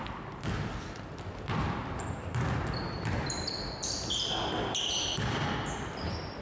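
Basketball bouncing on a hardwood gym floor, irregular thuds that echo around the hall, with sneakers squeaking sharply on the boards from about two seconds in as players cut and run.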